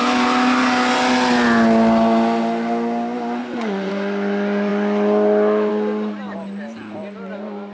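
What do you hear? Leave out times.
Peugeot 106 hillclimb car accelerating hard up the course. The engine note climbs in pitch and drops at each upshift, over several passes that swell and fade.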